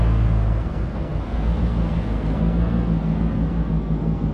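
Yamaha WaveRunner jet ski engine running with a steady low drone, along with water rushing in the wake and wind on the microphone.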